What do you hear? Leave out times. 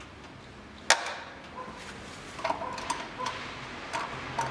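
Metal clinks and knocks from a large pliers-type oil filter wrench clamped on a stuck, overtightened oil filter housing cap: about seven sharp strikes, several with a brief metallic ring.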